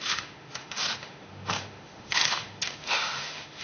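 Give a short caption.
Close-miked crunching of dry, stiff mie lidi stick noodles being bitten and chewed, in a dozen or so irregular sharp crunches.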